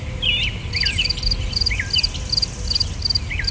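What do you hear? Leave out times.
Nature ambience: crickets chirping in a steady fast pulse, with birds giving many short, sweeping chirps over it and a low rumble underneath.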